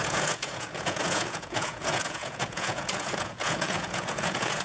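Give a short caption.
Magnetic incline conveyor carrying small stamped steel parts up out of a steel hopper at slow speed: a steady, dense metallic clatter and clinking of the parts knocking against each other and the stainless slide.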